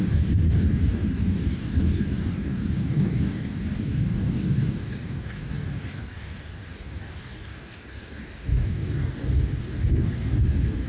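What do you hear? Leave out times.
Steady rain falling.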